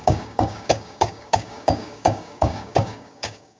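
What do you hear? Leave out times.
A lump of baked black Thursday salt being pounded on sackcloth.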